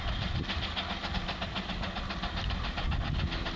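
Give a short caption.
A distant tractor engine running steadily under heavy load as it pulls a plough through the field, with several louder low rumbling bursts along the way.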